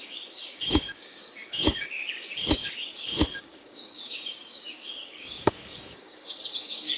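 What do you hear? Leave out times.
Small birds chirping steadily.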